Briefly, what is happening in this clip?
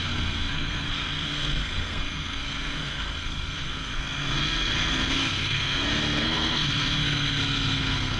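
Ducati Scrambler 1100's air-cooled L-twin engine, heard on board while riding, rising and falling in pitch again and again as the throttle is opened and closed through the gears. A steady hiss of wind and tyres on gravel runs underneath.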